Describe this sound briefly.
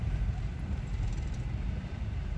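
Steady low rumble of a moving car: road and engine noise heard from inside the car.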